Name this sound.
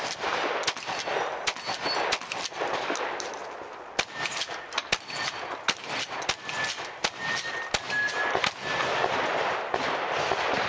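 shotgun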